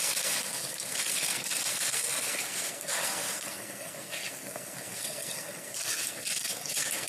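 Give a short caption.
Metal spatula stirring and tossing noodles in a sizzling aluminium wok.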